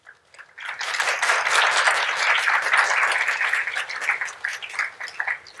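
Audience applauding: a burst of many hands clapping that starts about half a second in and gradually thins out toward the end.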